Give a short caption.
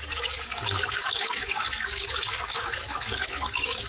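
Water splashing and trickling steadily, poured from a bamboo pipe down a mud-built waterfall into a pond.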